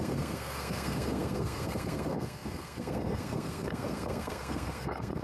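Wind buffeting the microphone in uneven gusts, over a steady low hum.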